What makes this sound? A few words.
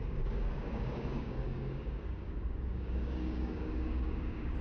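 car engine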